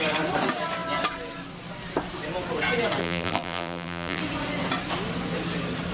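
Dakgalbi (spicy chicken, cabbage and rice cakes) sizzling on a round griddle pan while a flat spatula stirs and tosses it, with a steady frying hiss and sharp scrapes and clicks of the spatula against the pan every second or so.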